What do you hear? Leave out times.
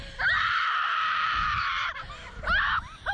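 Two young riders screaming on a slingshot (reverse-bungee) ride in flight.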